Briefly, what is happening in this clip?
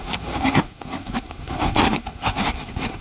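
Footsteps rustling through dry fallen leaves: an irregular run of soft crunches and scuffs.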